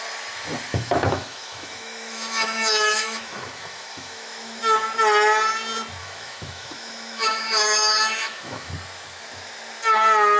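Router running with a 45-degree chamfer bit, cutting the edge of an oak board. A steady motor hum is broken by four louder cutting passes whose pitch dips and recovers as the bit bites into the wood. The motor is switched off and winds down near the end.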